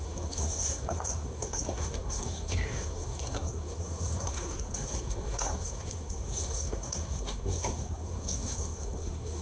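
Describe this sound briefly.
Silicone spatula scraping and knocking against a stainless steel mixing bowl as thick cookie dough is folded, giving irregular light clicks and soft scrapes, with a faint steady low hum underneath.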